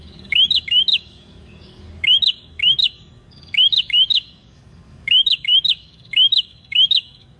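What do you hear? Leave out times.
Caged tailorbird (prenjak) calling.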